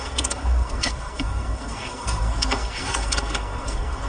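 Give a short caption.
Scattered sharp metallic clicks and taps, about five, as a hand works the throttle linkage at a carburettor, over a steady low rumble.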